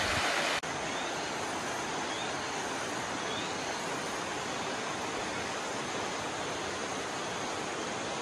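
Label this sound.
waterfall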